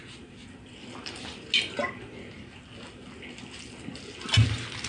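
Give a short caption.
Hands rubbing and mixing crumbly flour-and-oil dough in a glass bowl: soft, scattered rustling and clicking.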